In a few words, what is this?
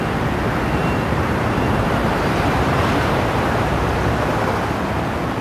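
ambient noise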